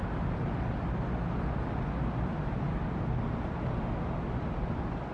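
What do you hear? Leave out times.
Diesel engines of the Ro-Ro passenger ferry Ritsurin No.2 running under load as it moves away from the berth.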